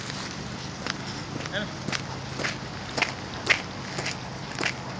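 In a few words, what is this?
footsteps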